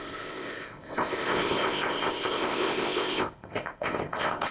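DeWalt cordless electric screwdriver whirring as it turns a clamp's 8 mm threaded rod through an offset bit, in two runs: the first dies away about a second in, and a louder one starts just after and stops about three and a half seconds in. A few sharp clicks follow near the end.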